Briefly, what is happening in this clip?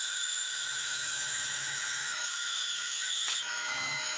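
Bandsaw running and cutting slowly through a thick board of dense oak.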